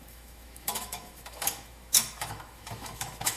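Metal tongs clinking and scraping against a stainless steel pot and the metal part held in it, with some sloshing of the hot antifreeze solution. The clinks are sharp and irregular, starting about half a second in and coming most often in the second half.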